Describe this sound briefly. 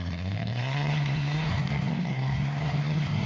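Engines of several demolition-derby compact cars revving, each pitch rising and falling over and over as the cars accelerate and back off, overlapping one another.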